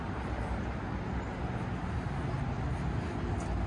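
Steady outdoor background rumble, mostly low in pitch, with no distinct events.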